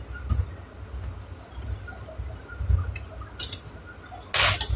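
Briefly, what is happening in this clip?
A metal hand tool clicking on the rectifier bolts of a car alternator as they are undone.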